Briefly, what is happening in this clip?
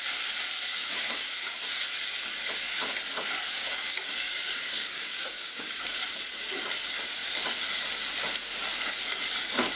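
Chicken pieces sizzling steadily in hot oil in a nonstick pot, with the scrape and knock of a wooden utensil against the pot now and then as they are stirred and turned.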